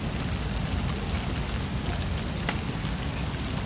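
Steady low rumble and hiss of outdoor background noise, with faint scattered ticks and crackles.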